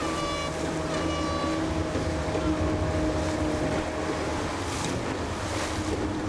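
Wind buffeting the microphone and water washing against a boat hull, over a low steady motor hum. Two short high tones sound about a second apart near the start.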